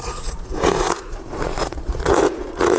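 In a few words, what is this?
chewing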